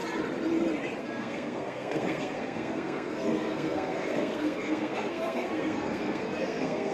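Busy arcade ambience: a steady, loud hubbub of many voices mixed with the noise of the game machines.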